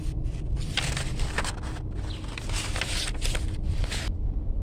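Open-air city background: a steady low rumble with scattered light ticks and taps at irregular intervals.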